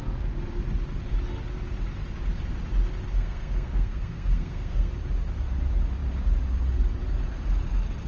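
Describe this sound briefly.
Road traffic passing.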